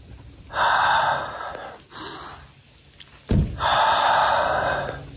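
Heavy breathing close to the microphone: two long breaths about a second each with a short one between, and a dull thump about three seconds in.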